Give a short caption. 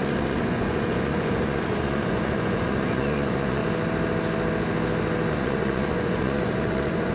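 Engine of heavy farm or earthmoving machinery running steadily at a constant speed, an unchanging hum over a low rumble.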